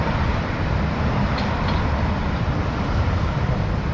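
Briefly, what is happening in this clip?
Steady rush of wind and road noise from riding a bicycle.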